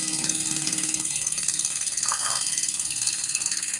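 Retrol R01 1/12-scale Rider-Ericsson hot air engine running very fast, a steady, rapid mechanical clatter, with a brief scrape about two seconds in.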